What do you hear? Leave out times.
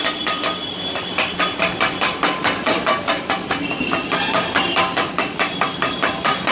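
Kothu parotta being chopped with two steel spatulas on a flat iron griddle.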